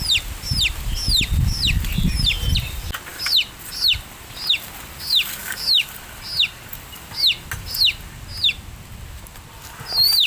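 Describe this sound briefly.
Chick peeping over and over.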